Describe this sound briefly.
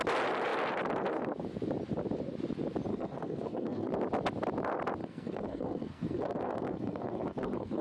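Heavy wind buffeting the microphone of an off-road vehicle riding a rough dirt trail, with the vehicle's running noise and frequent knocks and rattles from bumps.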